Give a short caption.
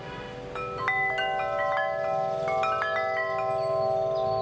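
VENUS-44 six-tube aluminium-alloy wind chime (44 mm tubes) ringing, several long tones overlapping and sustaining.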